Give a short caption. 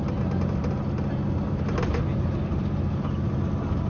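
Mercedes-Benz CapaCity articulated bus's 12-litre OM 457 hLA inline-six diesel idling steadily while the bus stands at the stop.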